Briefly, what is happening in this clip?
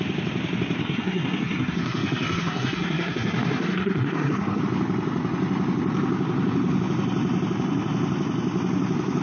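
A tractor's diesel engine running steadily with a fast, even beat.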